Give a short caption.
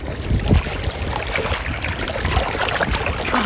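Wind buffeting the microphone over water lapping at the shore, with irregular short knocks and splashes.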